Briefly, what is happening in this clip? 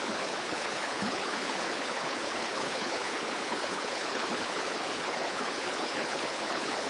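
A rocky creek's rapids rushing steadily over stones, a loud even wash of water.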